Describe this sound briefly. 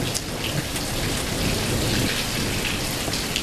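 Steady rain falling.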